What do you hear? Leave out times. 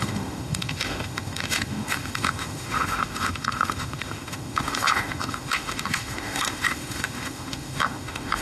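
Hard plastic toy excavator parts clicking, knocking and rattling as they are handled and fitted together.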